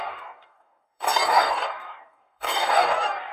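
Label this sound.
pistol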